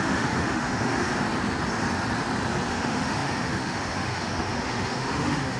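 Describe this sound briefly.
MikroKopter quadcopter's four electric motors and propellers running as it lifts off the grass and hovers low.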